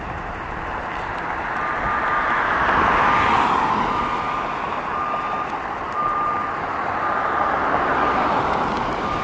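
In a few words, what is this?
reversing alarm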